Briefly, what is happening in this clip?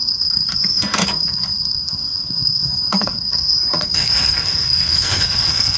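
An insect trills steadily on one high note throughout.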